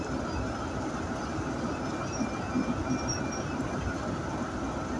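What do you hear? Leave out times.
Diesel locomotive's engine running steadily as it hauls the train slowly along, heard close behind it together with the rumble of the train rolling on the track.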